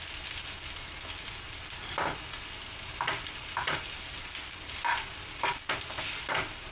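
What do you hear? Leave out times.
Fried rice sizzling in a frying pan while a metal spatula stirs and tosses it.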